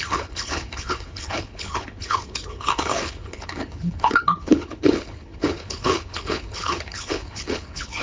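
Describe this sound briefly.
Ice dusted with matcha powder being bitten and chewed: continuous rapid crunching, many short cracks close together.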